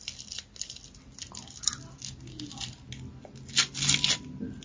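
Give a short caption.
A thin, crinkly sticker-packet wrapper being torn open and pulled apart by hand: a run of short crackling rips and crinkles.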